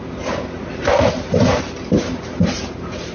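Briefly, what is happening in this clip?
A wooden spoon stirring pizza crust dough in a large plastic mixing bowl, in faint, irregular scraping and slapping strokes as the dough is worked into a ball.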